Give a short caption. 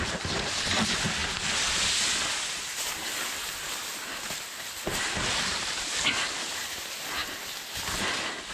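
Tall grass swishing and brushing close against the microphone while pushing through it, with irregular footfalls and thuds on the forest floor.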